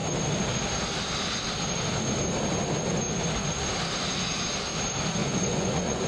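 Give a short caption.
Sandblasting nozzle running continuously against a steel narrowboat hull, stripping old paint and rust: a loud, steady hiss of compressed air and abrasive grit, with a thin high whistle.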